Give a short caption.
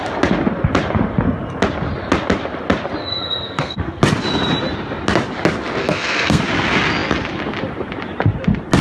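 Fireworks going off: a rapid, irregular series of sharp bangs.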